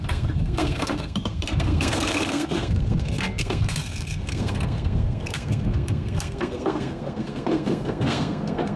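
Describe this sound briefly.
Belted 12.7 mm machine-gun cartridges and their metal links clinking and rattling as they are laid into a metal ammunition box, with many sharp metallic clicks and knocks.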